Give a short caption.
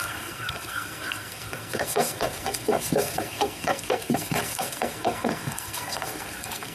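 Chickens clucking in short calls on and off, mixed with knocks and taps of a wooden rolling pin as pie pastry is rolled out on a floured table.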